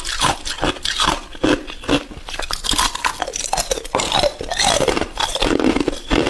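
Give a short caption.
Thin, clear ice being bitten and chewed, picked up close by a clip-on microphone: a dense, fast run of crunches and cracks.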